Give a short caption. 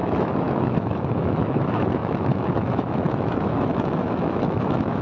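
Steady rush of wind on the microphone over a motor scooter riding along a road, its engine and tyre noise blended into one even roar-like noise.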